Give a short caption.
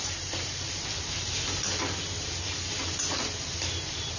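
Chopped onions sizzling as they fry in oil in a kadai, being browned until reddish, while a metal spatula stirs them and scrapes and clicks against the pan at irregular moments.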